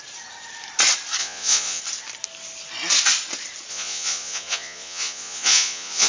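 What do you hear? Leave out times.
A hoe chopping repeatedly into a heap of moist red earth being broken up and turned for a mud wall. About six short, gritty strikes come at uneven intervals.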